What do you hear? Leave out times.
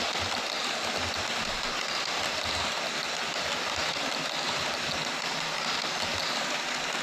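HO-scale model freight train, an EF66 electric locomotive hauling Koki 104 container wagons, running past on KATO Unitrack: a steady, dense clatter of the small metal wheels on the rails.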